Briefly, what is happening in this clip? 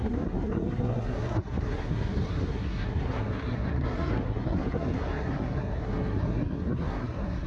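Strong wind buffeting the microphone: a loud, steady, low rumbling noise with no clear engine note.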